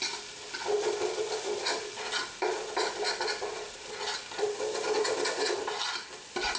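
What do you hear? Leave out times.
A spatula stirring and scraping a spice-and-curd masala paste frying in oil in a metal pan, with repeated scrapes over a steady sizzle.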